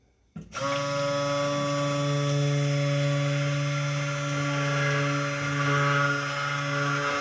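Electric stick blender running steadily in a pitcher of thickened cold-process soap batter, mixing in the fragrance. It starts about half a second in and cuts off shortly before the end.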